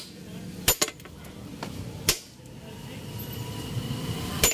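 About five sharp metallic knocks and clinks, irregularly spaced, from hand work on a bare diesel engine block.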